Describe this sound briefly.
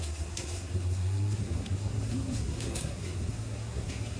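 Wet hands rubbing and wringing together, with faint squelches and small scattered clicks, over a low steady hum.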